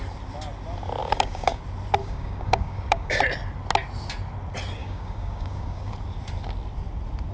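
A small hooked trout being reeled in on a spinning rod and reel: a string of sharp, irregular clicks and splashes over a steady low rumble.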